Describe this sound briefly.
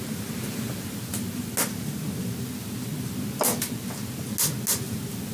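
Wood fire in a cast-iron woodstove crackling: a few sharp, irregular pops over faint room tone.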